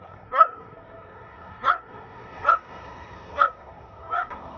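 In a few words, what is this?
dog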